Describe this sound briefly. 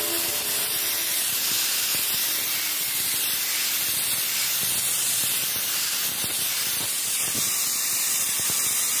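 Electric angle grinder with an abrasive disc grinding the edge of a steel knife blade.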